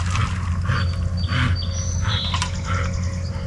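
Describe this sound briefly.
Water sloshing and splashing softly as a dog swims in a lake, under a steady low rumble.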